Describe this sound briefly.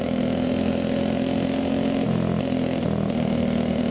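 Flathead four-stroke go-kart engine running hard, heard from on board.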